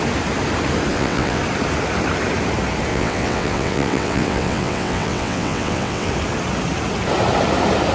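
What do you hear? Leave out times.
Rainforest river water rushing over rocks in rapids, a steady, even rush.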